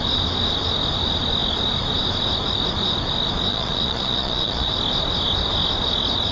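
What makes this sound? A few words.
cricket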